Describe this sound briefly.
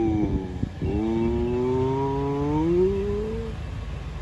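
A person's voice making drawn-out, wordless held tones.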